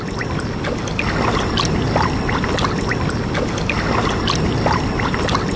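Wetland ambience: a steady water-like rush with many short, scattered chirps and clicks through it.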